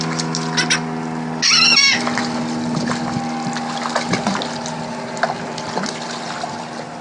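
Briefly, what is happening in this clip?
Gulls calling while being fed.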